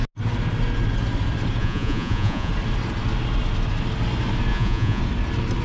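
Tractor engine running steadily under load with the discbine mower working, heard from inside the cab: a constant low drone. The sound cuts out completely for a split second about a third of half a second in, then carries on unchanged.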